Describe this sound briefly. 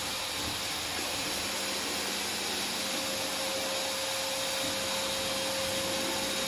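A few light knocks.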